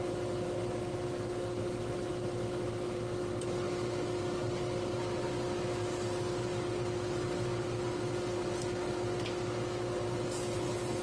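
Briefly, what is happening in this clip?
Wood lathe running at a steady speed, a constant machine hum with several unchanging tones, while the spinning pen blank is sanded and finished by hand.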